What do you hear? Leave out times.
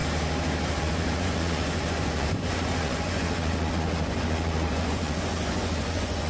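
Large band sawmill running steadily, its blade sawing a wide slab off a log on the carriage, over a strong low motor hum.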